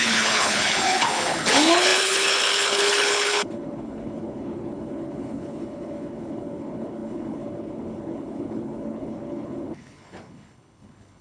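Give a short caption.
Small high-speed rotary grinder with a cylindrical bit grinding the steel of a sword handle.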